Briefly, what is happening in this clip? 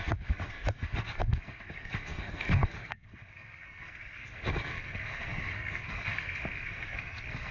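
Giant Anthem mountain bike rolling fast over a dry dirt trail.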